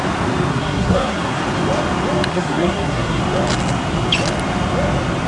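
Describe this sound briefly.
Steady outdoor background noise with a constant mechanical hum and traffic noise, and faint voices talking now and then.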